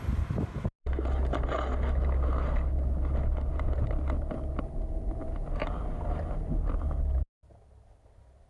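Off-road 4x4 vehicles in floodwater. First, about a second of splashing as a Nissan Patrol wades through water. Then, from inside a vehicle's cabin, a loud steady low engine and drivetrain rumble with scattered knocks and splashes, followed near the end by a sudden drop to a much quieter faint background.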